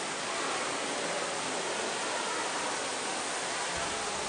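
Steady, even rushing of water from the jets and cascades of a cave thermal bath's pool.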